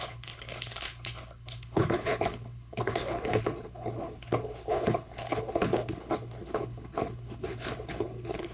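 McFarlane Medieval Spawn plastic action figure and its shield being handled and pressed together: a scatter of small plastic clicks and scrapes, with a sharper knock about two seconds in.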